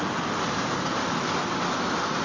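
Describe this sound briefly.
Heavy rain falling steadily in a downpour: a dense, even hiss with no let-up.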